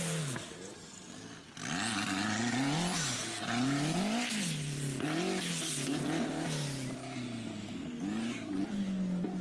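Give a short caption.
Off-road racing buggy's engine revving hard and easing off again and again as it is driven through a dirt course, the pitch sweeping up and dropping back several times.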